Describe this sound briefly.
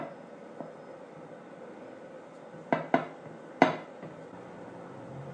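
Scattered clinks and taps of metal kitchen utensils (a palette knife and a spoon) against glass dishes, about seven short knocks, the last two higher and brighter, over a faint steady hum.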